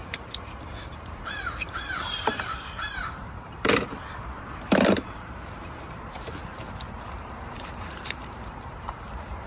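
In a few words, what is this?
crow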